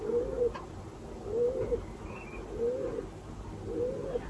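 A dove cooing faintly and steadily: five identical short coos, each rising and falling, about one a second.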